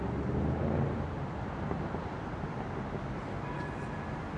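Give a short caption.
Steady city road traffic noise.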